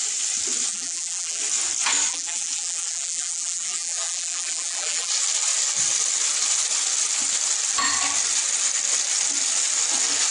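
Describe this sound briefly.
Mustard oil and vegetables sizzling in a frying pan as thinned mustard paste goes in and is stirred with a wooden spatula, with a few light clicks of utensils.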